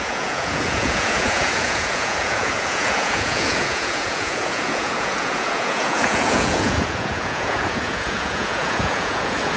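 Small Baltic Sea waves lapping and breaking along a sandy shore, a steady wash of surf.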